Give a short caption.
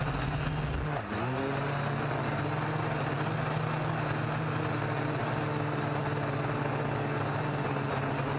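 Quadcopter drone's electric motors and propellers running steadily, heard from the onboard camera.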